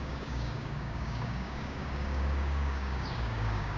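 Street traffic: a steady low engine rumble from vehicles on the road, over a faint background hum of the street.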